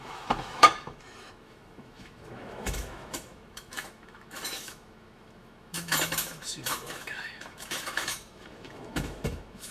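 Dishes and containers being handled on a kitchen counter: scattered sharp clinks and knocks, the loudest just before half a second in, then a busier run of clattering from about six seconds on.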